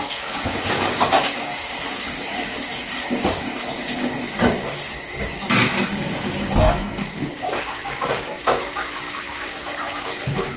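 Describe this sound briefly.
Kitchen tap running steadily into the sink, with a few sharp clanks of pots and dishes.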